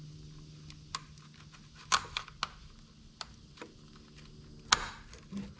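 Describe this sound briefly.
Screwdriver clicking and scraping against the plastic release tabs of a wiring-harness connector as it is pried and worked loose from its mount.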